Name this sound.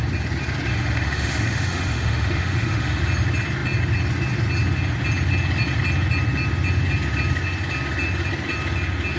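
locomotive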